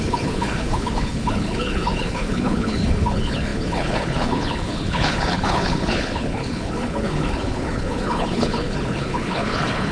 Simatelele, Binga, Zimbabwe - Sounds near the school grounds...
… I walked off a bit from the meeting of the women, towards the school… midday sounds from the street, from a nearby borehole, and from the school grounds...
17 June 2016